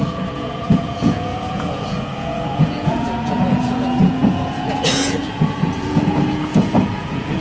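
Electric train accelerating out of a station, heard from inside the car: the traction motors' whine rises slowly in pitch, and the wheels knock irregularly over rail joints. A short hiss comes about five seconds in.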